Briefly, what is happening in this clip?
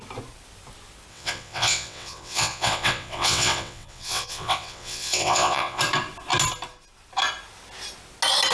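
A four-jaw lathe chuck being tightened onto an aluminium alloy wheel rim with a T-handle chuck key: irregular metallic clinks, knocks and scrapes from the key, the jaws and the copper pads against the rim.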